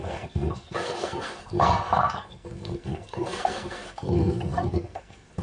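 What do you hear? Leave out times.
A French bulldog grunting and snuffling in about five short bursts with its nose pressed into a rubber treat ball, working to get the treats out.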